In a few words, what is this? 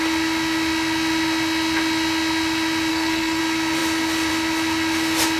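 3D printer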